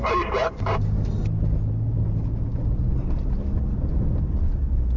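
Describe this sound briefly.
Truck engine running steadily while driving, heard from inside the cab as a low rumble.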